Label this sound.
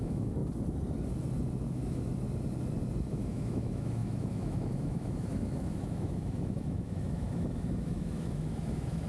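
motorcycle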